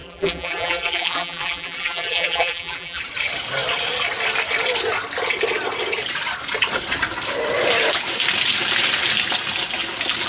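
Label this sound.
running water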